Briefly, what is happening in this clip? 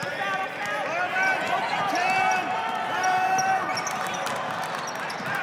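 Several voices of spectators and players calling out at once during a basketball game, none distinct as words, with a basketball bouncing on the hardwood court and short sharp clicks from play.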